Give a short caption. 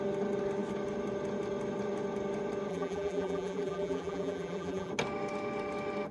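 Canon inkjet printer's internal motor running with a steady whine during its power-down cycle.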